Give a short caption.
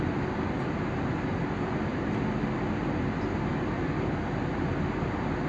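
Airliner cabin noise in cruise flight: a steady, even rush of engine and airflow noise.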